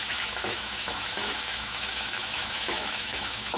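Sliced onions and tempering spices sizzling in hot oil in a pan, stirred with a spatula that scrapes and taps against the pan every so often.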